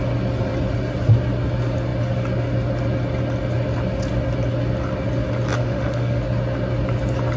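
Eating at a table: a fork clicking and scraping in a foam takeout container, with soft chewing, over a steady low hum. A single dull bump about a second in.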